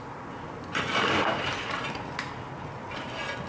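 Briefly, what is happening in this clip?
Metal clanks and scrapes of a long-handled iron fire shovel working coals and ashes on a brick hearth.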